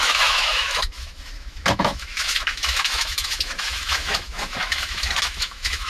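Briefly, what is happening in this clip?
A small packet being handled and torn open by hand: a dense run of crinkling, crackling packaging.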